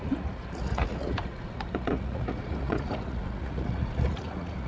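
Wind and water noise around a fishing kayak on the open sea, with a handful of light clicks and knocks between about one and three seconds in.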